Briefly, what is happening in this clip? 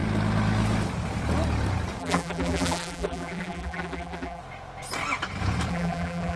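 Off-road 4x4 engine running at low speed, its revs rising and falling as the vehicle crawls along the trail.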